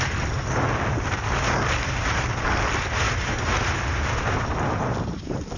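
Wind buffeting the camera's microphone during a downhill ski run: a loud, steady low rumble with a rushing hiss of skis sliding over snow, easing briefly about five seconds in.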